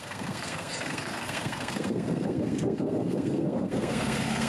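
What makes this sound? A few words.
car engine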